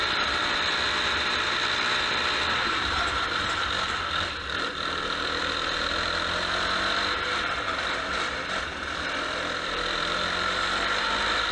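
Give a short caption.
Go-kart engine heard from on board while driving a wet track, its revs rising and falling again and again as it slows for corners and accelerates out, with a steady hiss over it.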